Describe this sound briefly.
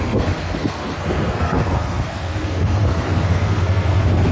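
Wind buffeting the microphone in irregular gusts on a moving boat, over the steady low hum of the boat's motor.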